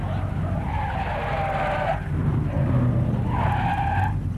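Car tyres squealing under sudden hard braking: a screech of about two seconds, then a second, shorter screech near the end, over a low traffic rumble.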